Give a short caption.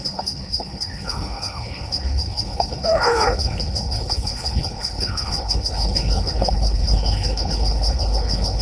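Insects chirping in a steady, fast, even pulse, faint against a low background rumble, with a few scattered clicks.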